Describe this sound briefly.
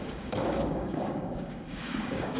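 Soft tennis rackets striking the hollow rubber ball in a rally.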